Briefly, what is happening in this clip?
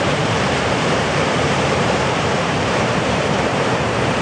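Swift Brook running high and rushing over rocky rapids in whitewater.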